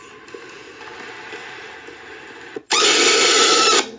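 A low, hissy ambience, then nearly three seconds in a sudden, very loud, harsh screech that lasts about a second and cuts off abruptly: a jump-scare blast in a scary-video clip.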